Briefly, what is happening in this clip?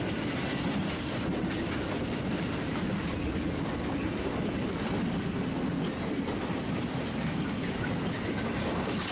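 Loaded flatcars and tank cars of a long freight train rolling past, a steady rumble and clatter of steel wheels on the rails.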